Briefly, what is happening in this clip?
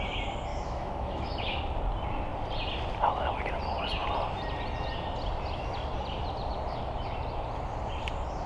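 Turkey yelps.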